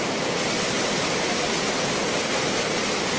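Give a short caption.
Steady rush of white water pouring over rocks in a river's rapids below a waterfall.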